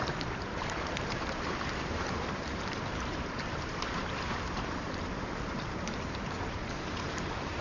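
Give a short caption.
Steady rush of flowing river water, mixed with wind buffeting the microphone.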